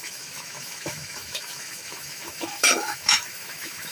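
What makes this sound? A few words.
spatula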